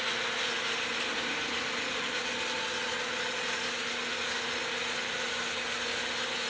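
Small electric model trains running around their track loops: steady whirring of the motors and wheels on the rails, with a constant low hum underneath.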